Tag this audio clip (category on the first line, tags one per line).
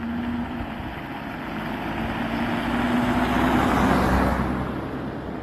Sound effects > Vehicles
asphalt-road
car
moderate-speed
passing-by
studded-tires
wet-road